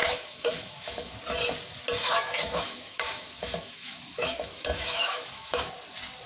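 Metal ladle scraping and knocking against a metal kadai as fried rice is stirred and turned, with irregular strokes about once a second over a faint frying sizzle.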